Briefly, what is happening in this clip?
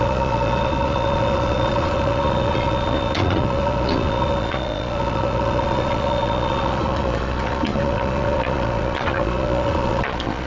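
JCB 3DX backhoe loader's diesel engine running steadily under hydraulic load while the backhoe arm digs earth. Sharp metal clanks and knocks from the bucket and arm come now and then.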